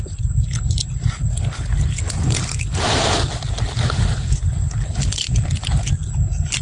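Macaques chewing close to the microphone: scattered short crunching clicks, with a brief rustling swell about three seconds in.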